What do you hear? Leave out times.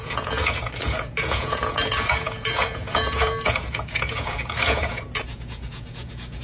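Wooden chopsticks tossing oiled bread cubes in a stainless steel mixing bowl.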